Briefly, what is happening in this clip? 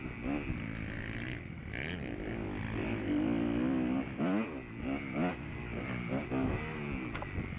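Motocross dirt bike engine being ridden hard, its pitch rising and falling again and again as the throttle opens and closes, heard close up from a camera mounted on the bike.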